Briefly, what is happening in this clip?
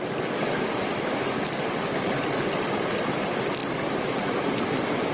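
Steady rushing noise like a flowing stream, with scattered small clicks as hands pick pearls out of an opened freshwater mussel.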